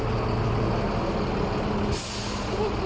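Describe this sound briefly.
Mercedes-Benz city bus running in a factory hall.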